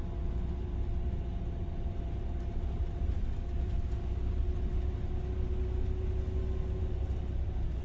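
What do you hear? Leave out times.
Interior of a Volvo B7RLE single-deck bus on the move: low engine and road rumble under a loud whine from the ZF automatic gearbox.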